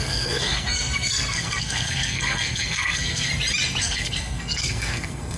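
A crowd of small birds chirping together, many short high calls overlapping in a busy chatter that thins out about four and a half seconds in.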